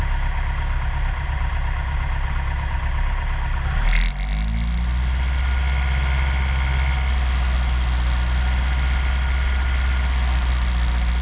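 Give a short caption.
Single-engine light airplane's piston engine and propeller running steadily at low taxi power.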